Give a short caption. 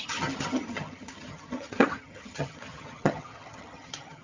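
Irregular knocks and clatters of a chair being gripped, pulled out and shifted behind a table.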